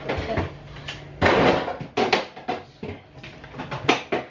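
Fridge door held open while things are moved about inside it: a rustle, then a few sharp knocks and clicks of items being handled.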